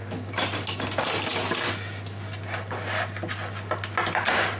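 A knife cutting a rack of lamb into three-bone portions on a cutting board: sharp knocks and clatter of the blade and meat on the board, in clusters about half a second, a second and a half, and four and a half seconds in.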